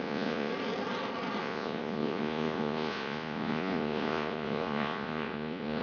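Harrier jump jet's Rolls-Royce Pegasus turbofan running loud and steady as the jet flies past overhead, a dense jet roar with a faint steady tone through it.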